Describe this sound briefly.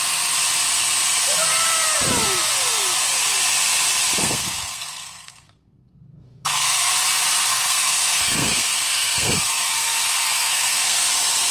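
Angle grinder fitted with a chainsaw adapter running free with its chain spinning and not cutting anything.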